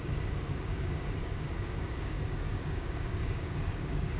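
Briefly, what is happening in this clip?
Vehicle driving slowly along a rough dirt track, heard from inside the cab: its engine and tyres make a steady low rumble.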